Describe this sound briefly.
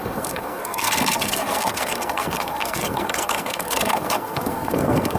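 Hand scraper scraping old paint off a bucket-truck bucket in short, irregular strokes, a series of scratchy rasps and clicks.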